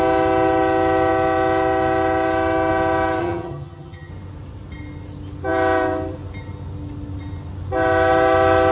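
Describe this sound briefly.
Multi-note air horn of a Kansas City Southern de México diesel freight locomotive sounding a series of long blasts.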